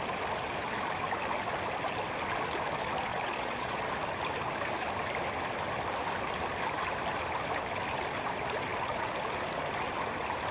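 Shallow stream running over a stony bed: a steady babble of water with little high splashes scattered through it.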